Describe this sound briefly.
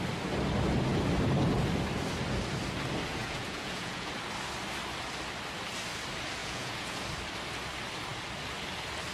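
Steady rain falling.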